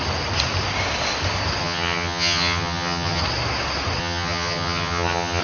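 Steady insect chorus of two continuous high-pitched tones, over a low rumble, with a brief scratchy noise about halfway through.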